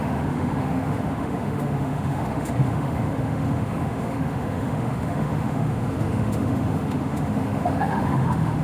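Steady low rumble of distant road traffic, with a brief rising tone about seven and a half seconds in.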